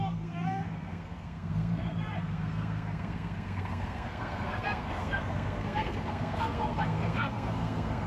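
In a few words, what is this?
car engine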